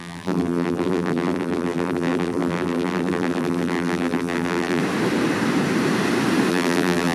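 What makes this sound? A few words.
ocean surf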